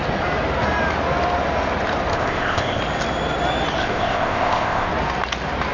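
Steady murmur of a baseball stadium crowd with faint scattered calls, then near the end a single sharp crack of a bat hitting a ball hard.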